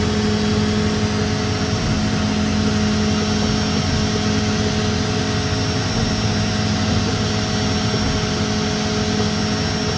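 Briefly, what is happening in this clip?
3D printers running mid-print, a Snapmaker 2.0 A350T and a Prusa Mini+: a steady hum of cooling fans and stepper motors over an even hiss.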